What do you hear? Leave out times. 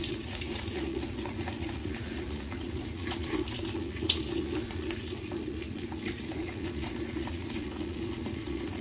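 Shaving brush whisking thick shave-soap lather around a lather bowl: a faint, steady wet swishing, with a couple of light knocks of the brush on the bowl, as the freshly added water is worked into the lather. A steady low hum runs underneath.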